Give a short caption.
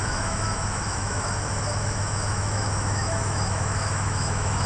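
Outdoor ambience.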